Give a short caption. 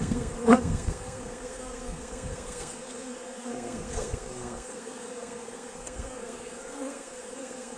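Honeybees buzzing steadily around an open hive, a continuous even hum. A few brief knocks break it.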